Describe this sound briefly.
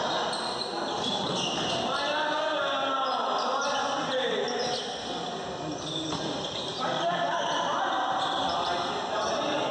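Futsal ball being kicked and bouncing on a hard indoor court, with short knocks echoing in a large gymnasium, under near-continuous shouting voices of players and spectators.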